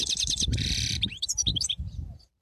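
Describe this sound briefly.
European goldfinch singing.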